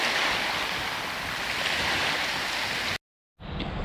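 Steady wash of small bay waves, an even hiss with no distinct breaks. It cuts off suddenly about three seconds in. After a brief gap a low wind rumble on the microphone begins.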